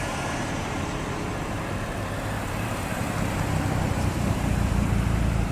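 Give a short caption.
Modern Mini hatchbacks and a Countryman driving slowly past one after another, engines running with a steady low hum and tyre noise.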